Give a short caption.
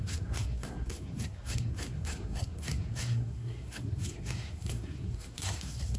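Comb strokes through wig hair at the glued hairline.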